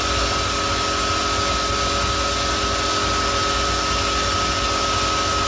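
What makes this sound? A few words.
machine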